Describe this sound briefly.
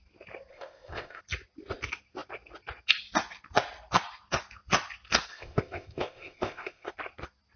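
Close-miked eating sounds of a man chewing chicken and rice.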